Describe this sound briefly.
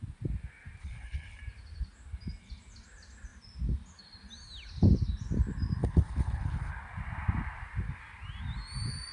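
Birds calling across the field, crow caws among them.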